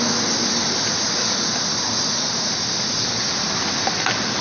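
A dog chewing raw beef oxtail, with one sharp crunch of bone about four seconds in, over a steady background hiss.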